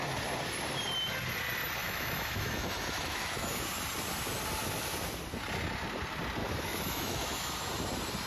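Fire rescue truck's diesel engine running steadily as the truck moves slowly past at low speed, a continuous low rumble.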